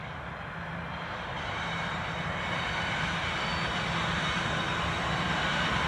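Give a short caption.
NR class diesel-electric locomotives approaching slowly at the head of a freight train, their engines a steady low drone that grows gradually louder.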